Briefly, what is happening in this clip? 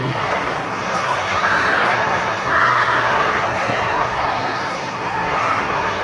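Background hubbub of a busy indoor play hall: many children's and adults' voices chattering at a distance.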